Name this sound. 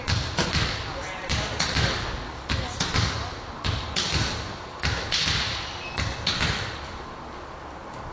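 volleyball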